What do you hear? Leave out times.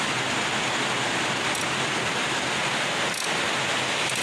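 Swift, muddy river rushing over rocks: a steady, loud, even rush of water.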